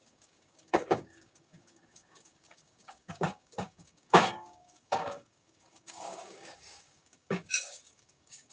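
A string of separate knocks and clatters of objects being handled, some with a brief ring, the loudest about four and a half seconds in, with a short rustling stretch a little after six seconds.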